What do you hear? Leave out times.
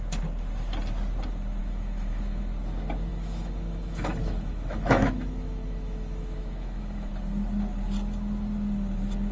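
Backhoe loader's diesel engine running under hydraulic load.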